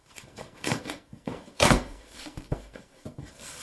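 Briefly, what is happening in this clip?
A cardboard shipping box being opened: scissors slitting the packing tape and the cardboard flaps handled, a string of short scrapes and knocks.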